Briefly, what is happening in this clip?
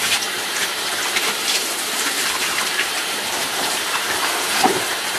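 Handheld shower head spraying water over a cocker spaniel's wet coat: a steady hiss of running water.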